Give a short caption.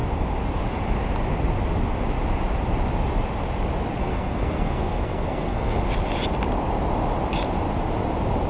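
Steady, loud roar of a waterfall and rushing water, with no break or change.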